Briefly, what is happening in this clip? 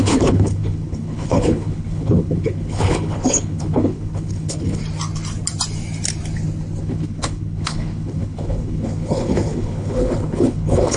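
Steel chisel scraping and paring along a groove in a wooden camera panel, an irregular run of short scrapes and ticks, clearing leftover fibres of a torn-off ribbon light seal out of the channel.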